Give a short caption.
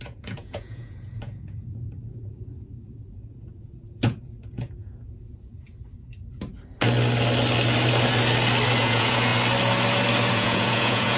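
A few light clicks of a bolt being fitted into a keyed drill chuck.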